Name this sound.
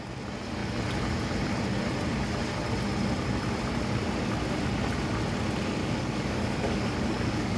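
boiling pot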